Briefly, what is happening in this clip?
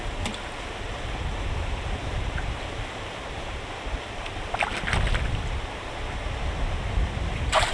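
Steady rush of water pouring out of a fish-pond sluice gate.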